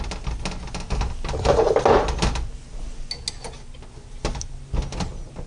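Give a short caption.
Small metallic clicks and scrapes as brake bleeder screws are fitted by hand into the aluminium master cylinder of a 1973 Datsun 240Z on a sheet-metal workbench.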